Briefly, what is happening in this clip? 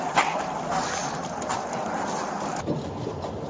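Steady outdoor background noise with vehicles around, picked up by a police body-worn camera, with a few short rustles and clicks.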